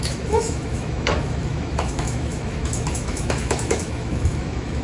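Soft, irregular clicks and light squelches of hands kneading raw ground meat in a stainless steel mixing bowl, over a low room hum.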